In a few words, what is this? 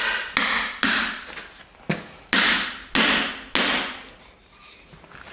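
hammer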